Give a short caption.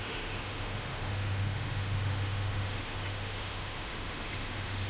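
Steady rushing noise with a low hum underneath.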